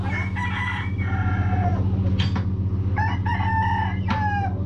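A rooster crowing twice, each crow a long call that drops in pitch at the end, over the steady low running of a dump truck's engine.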